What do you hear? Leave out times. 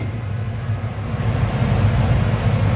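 A steel ladle knocks against a large aluminium biryani pot now and then, each knock ringing briefly, over a steady low hum.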